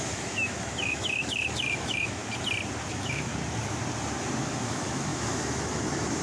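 Surf washing over a rocky shoreline, with wind, as a steady rush. About half a second in comes a quick run of about eight short, high chirps lasting some three seconds.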